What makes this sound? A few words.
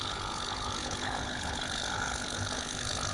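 boat engine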